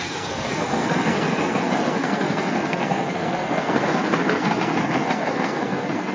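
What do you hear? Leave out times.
MBTA commuter train on curved track: a steady low diesel rumble under high, steady wheel squeal.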